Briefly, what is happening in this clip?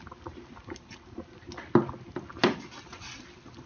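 Pot of boiling water bubbling as meat is parboiled and stirred in it, with small clicks from the utensil.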